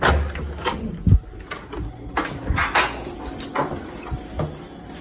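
Hotel room door and its lock being worked, heard as a scatter of sharp clicks and knocks with a dull thump, the loudest click about a third of half a second in.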